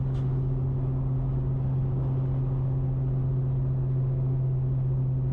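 Infiniti G37 sedan's 3.7-litre V6 droning at a steady pitch while cruising at highway speed, heard inside the cabin along with road and tyre noise.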